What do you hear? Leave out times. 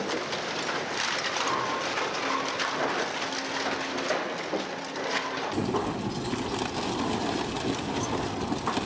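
Industrial twin-shaft shredder running steadily while its toothed cutter shafts crush and tear scrap car bodies, with sharp cracks of breaking metal and plastic.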